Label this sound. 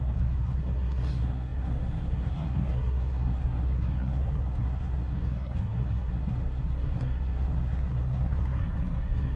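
truck engine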